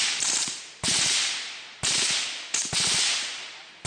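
Suppressed 9mm M4-style carbine firing single shots, about five in a row at roughly one a second. Each sharp report trails off over about a second.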